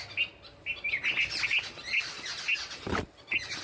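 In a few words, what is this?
nestling bird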